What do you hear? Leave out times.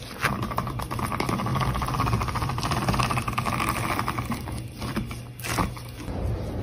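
Metal scraper pushing hardened wax off a honeycomb mould: a continuous crunching, crackling scrape as the wax breaks away in sheets.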